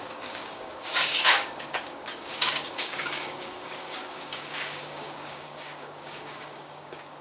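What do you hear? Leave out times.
Irregular metallic clanks, knocks and short rattles as steel panels, clamps and tools are handled on a bare classic Mini bodyshell, about a dozen in all.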